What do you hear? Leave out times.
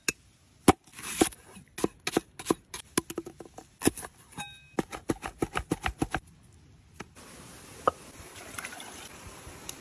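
Cleaver chopping on a wooden tree-stump block.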